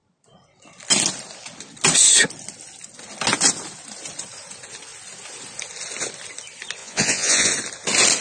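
Leaves and twigs rustling and scraping as the undergrowth is brushed through, in about five loud, short bursts with softer rustling between them.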